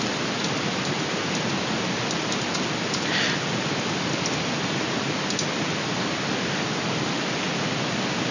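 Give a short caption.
Steady low hiss with sparse, faint clicks of a computer keyboard and mouse while text is being edited.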